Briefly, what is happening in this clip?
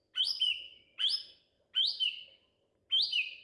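White-rumped shama singing varied whistled phrases. Early on comes a run of notes falling in pitch.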